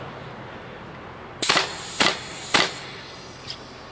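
Converted fully automatic CO2 paintball gun dry-firing with the trigger held down: three sharp pops of gas about half a second apart. It cycles on full auto but very slowly.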